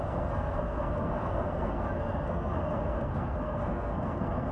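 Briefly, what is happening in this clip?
Wind and road noise on a GoPro riding on a moving road bike.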